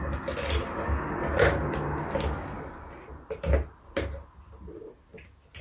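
Plastic balls rolling and clicking around an orange tiered track toy as kittens bat at them. The loudest click comes about one and a half seconds in; after about three seconds only scattered taps remain.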